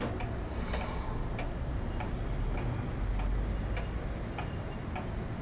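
A clock ticking steadily, about three ticks every two seconds, over a low steady room hum.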